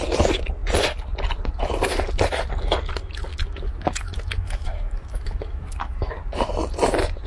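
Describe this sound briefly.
Close-miked eating from a paper cup.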